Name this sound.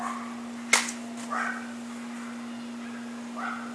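sword cut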